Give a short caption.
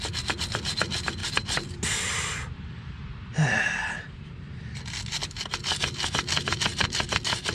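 Hand ratchet clicking in several quick runs with short pauses between them, as bolts are worked loose.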